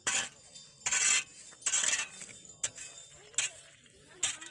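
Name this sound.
ritual percussion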